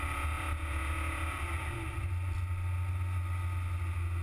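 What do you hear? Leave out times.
Car driving slowly across beach sand, picked up by a camera mounted low on the outside of the body: a loud, steady low rumble of engine and tyres, with wind buffeting the microphone.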